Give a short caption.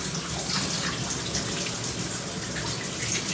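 Shower running: a steady spray of water falling onto a person rinsing her hair and onto the tiled stall, with small splashes scattered through it.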